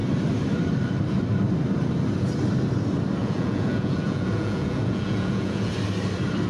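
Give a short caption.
Intercity bus's diesel engine and exhaust droning steadily, mixed with road noise, heard from inside a car following close behind.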